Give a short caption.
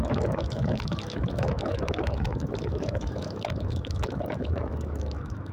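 Small motorcycle riding through heavy rain on a wet road: the engine runs under a wash of wind and water noise, with scattered sharp ticks of raindrops striking the phone.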